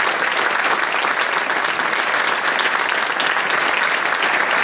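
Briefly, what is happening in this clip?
A large group applauding: many hands clapping together into a dense, steady applause.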